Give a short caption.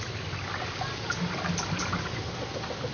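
Marinated quail sizzling on a wire grill over a charcoal stove.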